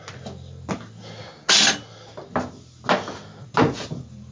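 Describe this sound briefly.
A series of about five sharp metal knocks and clanks of an engine block and parts being handled on an engine stand.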